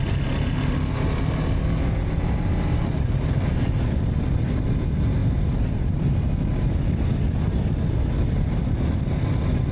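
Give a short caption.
BMW G310R's single-cylinder engine running under way, with a dense low rumble.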